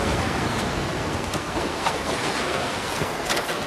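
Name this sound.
ocean surf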